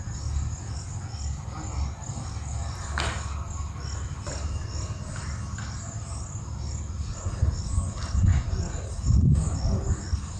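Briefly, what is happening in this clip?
Insects chirping steadily in a fast, even pulsing rhythm, with several low rumbles breaking in.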